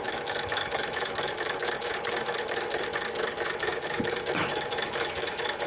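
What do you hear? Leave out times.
The working piston engine of a custom-made miniature semi truck model running with a steady, rapid mechanical clatter, much like a small sewing machine.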